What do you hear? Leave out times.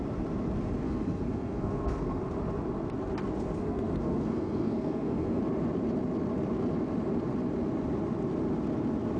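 Loud, steady roar inside the cabin of a Boeing 737-400 during the landing roll-out just after touchdown: its CFM56-3 engines and the wheels on the wet runway.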